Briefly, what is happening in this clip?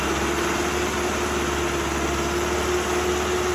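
Caterpillar 434E backhoe loader's diesel engine working under load as it pushes dirt with the front bucket.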